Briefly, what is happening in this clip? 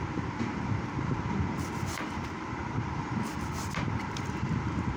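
A chef's knife slicing an apple on a wooden cutting board.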